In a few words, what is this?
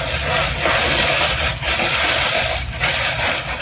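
plastic bag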